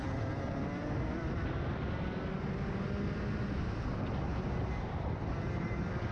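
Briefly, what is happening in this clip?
Rotax Max Evo 125cc single-cylinder two-stroke kart engine at racing speed, heard from the kart itself. Its pitch rises and falls several times as the kart accelerates down the straights and slows for the corners.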